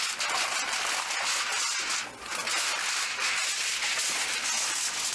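Aluminium foil crinkling and crackling as it is stretched, folded and pressed down around the rim of a baking dish.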